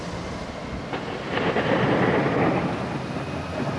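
Heavy thunderstorm: a steady rush of heavy rain that swells louder between about a second and a half and three seconds in.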